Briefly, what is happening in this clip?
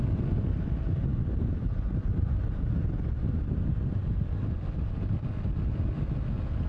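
Motorcycle riding heard from the bike: loud, steady wind rush and road noise on the microphone, with the engine's note faintly rising and falling underneath.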